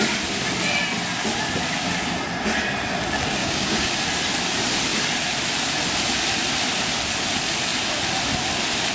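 Dozens of ground-level fountain jets in the ring-shaped basins of the Fountain of Rings spraying and splashing down onto the pavement, a steady rushing hiss of falling water.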